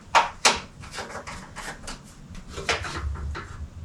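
Light clicks and knocks from hands working at an old Cutler-Hammer breaker panel and its breakers. There are two sharp clicks in the first second, then fainter, quicker clicking.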